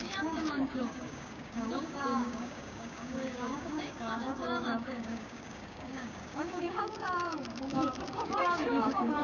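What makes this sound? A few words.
crowd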